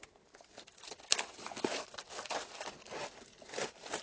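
Clear plastic shrink wrap being torn and pulled off a cardboard box, crinkling and crackling irregularly, loudest about one and a half seconds in.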